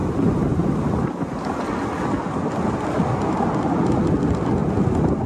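Steady wind rush and road noise in the open cabin of a moving four-cylinder Chevrolet Camaro convertible with its top down, the car's engine running underneath.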